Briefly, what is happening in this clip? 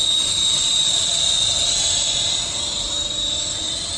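SkyKing HCW8500 remote-control helicopter lifting off and flying: a steady high whine from its motor and rotors that wavers slightly in pitch and loudness as the throttle changes.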